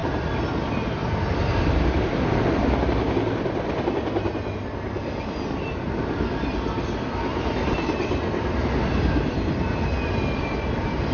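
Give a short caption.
Autorack freight cars rolling past: a steady rumble and clatter of steel wheels on the rails, with faint high squealing from the wheels.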